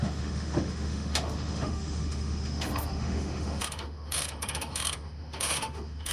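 Ratchet chain binder being cranked to tighten a tie-down chain on a load: a run of quick ratchet clicks, about three a second, starting about four seconds in. Before that there are a few scattered metal clinks over a low steady hum.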